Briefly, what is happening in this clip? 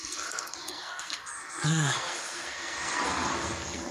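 Crows cawing: a few short calls.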